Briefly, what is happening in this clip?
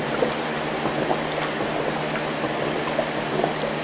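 Water bubbling and trickling in an aquarium tank, with many small plops over a steady low hum.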